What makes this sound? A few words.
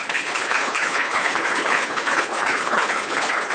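audience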